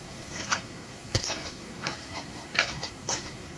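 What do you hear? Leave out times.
Homemade fluffy slime of glue and shaving foam being kneaded and pressed against a board by hand: faint, irregular sticky clicks and pops as it pulls away, the slime still tacky.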